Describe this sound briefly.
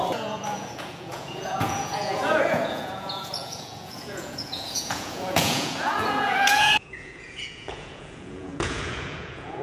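A volleyball rally: sharp hits as the ball is struck and lands, with players and spectators shouting and cheering throughout, in a reverberant covered court.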